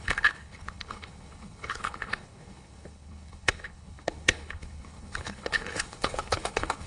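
Hand wire strippers cutting and stripping insulated wire: faint, irregular clicks and short snips as the jaws close, with the wires and the plastic faceplate being handled.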